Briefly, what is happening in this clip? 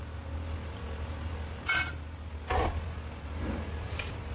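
Sharp knocks and clinks against a stainless steel mixing bowl, five in all.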